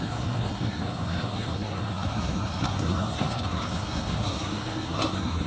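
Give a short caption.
Wheeled excavator's diesel engine running under digging load, with hydraulics working the boom and bucket.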